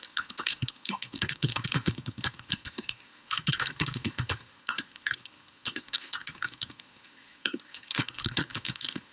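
Typing on a computer keyboard: quick runs of key clicks broken by short pauses, the longest about halfway through.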